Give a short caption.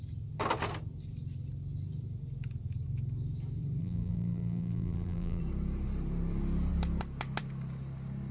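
Plastic action figures being handled and a clear plastic packing bag crinkled: a handful of short, sharp rustles and clicks.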